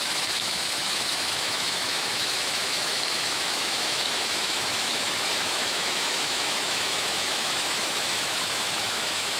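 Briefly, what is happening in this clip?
Heavy rain pouring steadily onto corrugated sheet roofs and trees, a loud, even hiss with no let-up.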